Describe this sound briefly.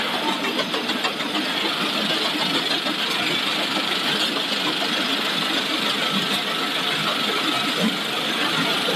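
Snack-food extrusion line machinery running: extruder, cutter, conveyors and fryer together make a loud, steady mechanical noise with hiss.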